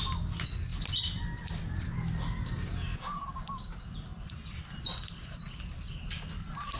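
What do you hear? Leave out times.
Several birds chirping and singing.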